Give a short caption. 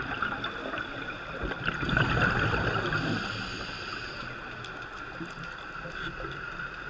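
Scuba diver breathing through a regulator, heard underwater: a short hiss on each inhalation and a rumbling rush of exhaust bubbles on each exhalation, about four breath cycles. A steady high whine runs under the breathing.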